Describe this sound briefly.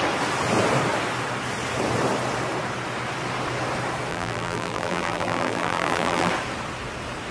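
Sea waves washing onto a sandy beach.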